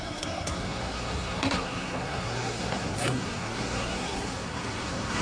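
Steel cooking vessels clinking lightly twice, about one and a half seconds in and again about three seconds in, over a steady background hiss.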